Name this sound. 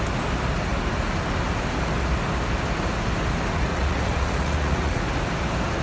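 vehicle horn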